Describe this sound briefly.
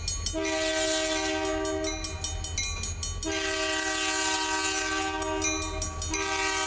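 Locomotive air horn sounding the grade-crossing pattern: long, long, short, long. Each blast is a chord of several tones. Under it are a steady low diesel rumble from the approaching train and a crossing signal bell ringing in an even, rapid beat.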